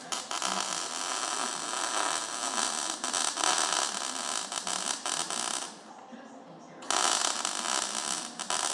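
Wire-feed (MIG) welder arc crackling as a weld bead is laid on the steel gate frame. There are two runs: one lasting about six seconds, then after a pause of about a second another begins.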